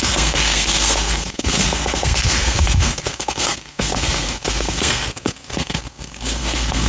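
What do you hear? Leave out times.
Footsteps walking through snow, an uneven run of steps with a few sharper knocks among them.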